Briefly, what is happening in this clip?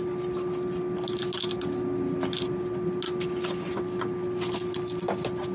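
Small decorations being taken off a tiered tray and set down: scattered light clicks, taps and clinks at irregular intervals. A faint steady hum runs underneath.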